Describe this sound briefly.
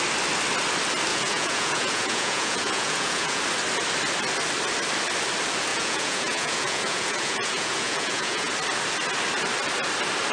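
Heavy rain pouring down in a steady, unbroken hiss, with occasional faint ticks of drops.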